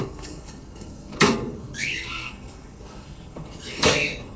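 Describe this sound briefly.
Wire cage bars rattling and clicking in several separate bursts as a sun conure climbs them.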